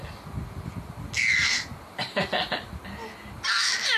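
A baby's harsh, raspy squeals: one about a second in, a few quick short bursts a little after two seconds, and another near the end.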